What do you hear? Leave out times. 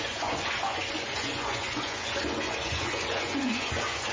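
Water running from the tap into a bathtub as it refills: a steady rush of water throughout.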